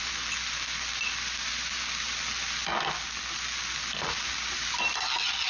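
Sliced Swiss chard and carrot strips frying in oil in a pan, a steady sizzle, with a few scrapes and knocks of a utensil stirring them from about two and a half seconds in.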